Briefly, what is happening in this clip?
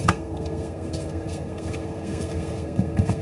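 Soft taps and rustles of gloved hands moving banana peppers on a wooden cutting board, heard faintly over a steady low hum.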